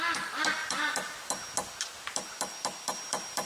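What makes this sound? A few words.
hammer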